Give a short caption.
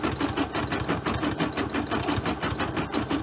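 Home embroidery machine starting to stitch: a handful of slow, separate needle strokes.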